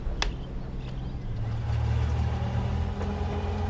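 An engine running steadily at low speed, its hum getting louder about one and a half seconds in, with a single sharp click about half a second in.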